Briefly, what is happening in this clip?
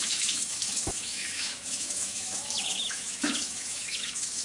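Water running from a tap into a ceramic washbasin and splashing as it is scooped up to wash the face, with a couple of light knocks in between.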